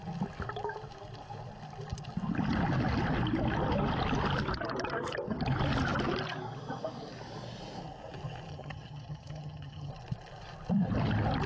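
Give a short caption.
A scuba diver breathing underwater through a regulator.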